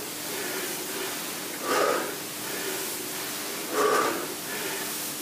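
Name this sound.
breathing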